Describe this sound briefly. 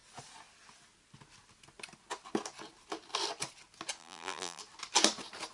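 Hands handling and opening a cardboard product box.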